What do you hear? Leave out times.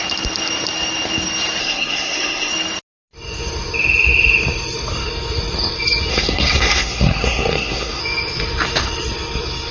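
Forest background sound.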